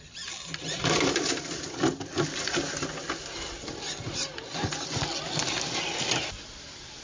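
Traxxas TRX-4 Bronco RC crawler's electric motor and geared drivetrain whining as it crawls over rock, with irregular knocks and scrapes of tyres and chassis on the stone. It cuts off suddenly near the end.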